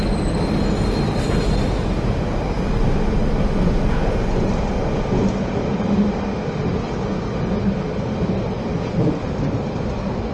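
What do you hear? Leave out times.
Steady rumble of a subway car running on the rails, heard from inside the carriage. It cuts in suddenly.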